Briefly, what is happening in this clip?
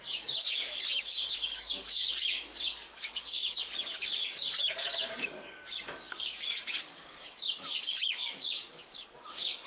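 Farmyard ambience: chickens clucking now and then over a constant chatter of high-pitched chirping.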